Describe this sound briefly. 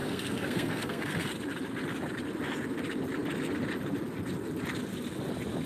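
Steady rushing road noise of a dog-pulled rig rolling along asphalt, mostly low and even.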